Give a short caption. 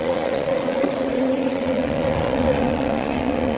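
Steady drone of street traffic with a constant low-pitched engine hum.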